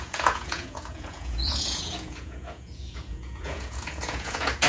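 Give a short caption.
Gouldian finches bathing in a shallow bowl of water.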